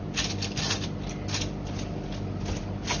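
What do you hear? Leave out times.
A metal fork and spoon scraping and tapping on a foil-lined baking tray while spreading marinated chicken pieces, with the foil crinkling: irregular light clicks and scrapes over a faint steady hum.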